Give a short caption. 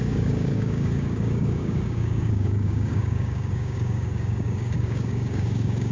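Motor vehicle engine running steadily while driving along a rough dirt track, with road and tyre noise.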